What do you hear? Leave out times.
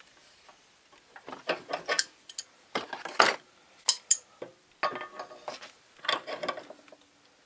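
Hammer blows on a steel three-jaw gear puller clamped on the pulley of a rusty Tecumseh HS40 engine crankshaft, meant to shock the stuck pulley loose.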